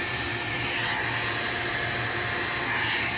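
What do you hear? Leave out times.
Handheld heat gun blowing steadily.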